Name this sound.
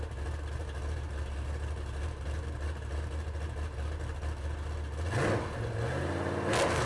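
car engine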